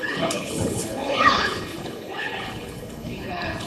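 Children's voices talking and calling out in a large hall, with one louder call about one and a half seconds in.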